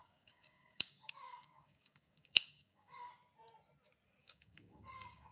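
Two sharp metallic clicks about a second and a half apart, as steel bit extensions and a quick-release bit holder are fitted together, over short clucking calls of chickens in the background.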